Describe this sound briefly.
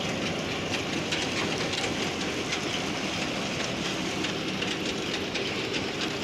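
Kartar self-propelled combine harvester running at close range while its header cuts standing grain: a loud, steady mechanical din with a fast clatter through it and no let-up.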